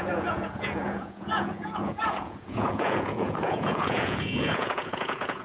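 Voices inside a vehicle, then a rapid string of close automatic machine-gun shots near the end as the vehicle runs a checkpoint under fire.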